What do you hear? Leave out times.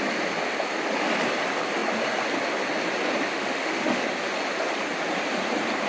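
Shallow river water rushing and rippling over a stony bed, a steady sound throughout.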